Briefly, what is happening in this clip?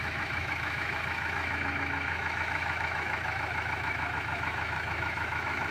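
Diesel engine of an Indo Power 14-tonne hydra crane running steadily as the crane is driven and manoeuvred.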